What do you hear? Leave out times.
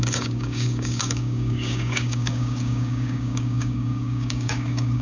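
Trading cards being handled by hand: scattered light clicks and taps as the cards are shuffled and set down, over a steady low hum.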